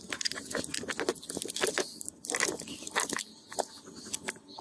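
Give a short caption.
Flat screwdriver prying and scraping at the carbon brush holder of a rusty jigsaw's electric motor, whose carbon brushes are broken.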